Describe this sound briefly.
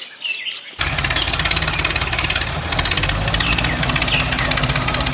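Birds chirping, with scattered small clicks that turn into a quick rattle of gravel pouring out of a tipping toy trailer.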